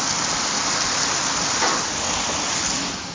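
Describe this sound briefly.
Bratwursts sizzling on a hot gas grill.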